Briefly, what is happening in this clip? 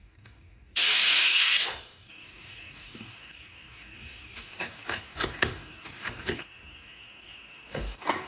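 A paring knife scraping and cutting drumstick (moringa) pods held in the hand, a run of crisp clicks and snaps.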